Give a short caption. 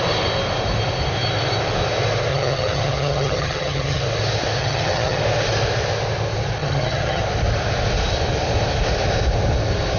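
Jet engines of a Boeing 767-300ER (General Electric CF6-80C2 turbofans) running as the airliner taxis past.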